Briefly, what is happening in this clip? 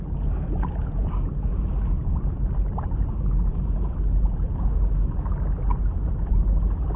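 Steady low rumble of harbour background noise.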